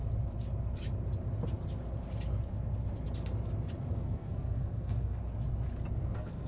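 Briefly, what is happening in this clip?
A fishing boat's engine runs as a steady low rumble, with scattered short clicks over it.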